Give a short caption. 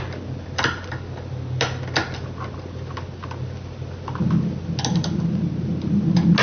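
Light, scattered clicks and small rattles of hands handling cables and the focuser hardware.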